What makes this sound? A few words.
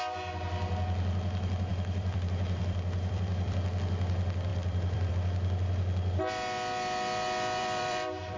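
locomotive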